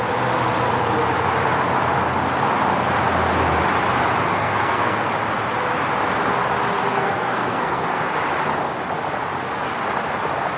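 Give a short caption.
Continuous highway traffic: a steady rush of tyres and engines.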